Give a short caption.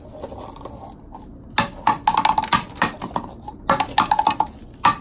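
Objects being set down on a workbench.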